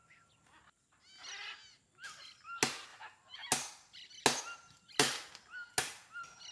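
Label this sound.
bird calls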